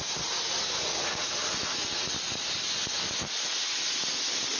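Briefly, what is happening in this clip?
Sodablaster TESI 40 Eco Line blast nozzle spraying baking-soda abrasive on compressed air against weathered wood, a steady, loud hiss as it strips the surface.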